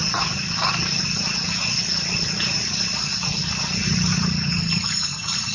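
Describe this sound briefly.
Steady high-pitched drone of an insect chorus, with a low hum underneath and a few faint ticks.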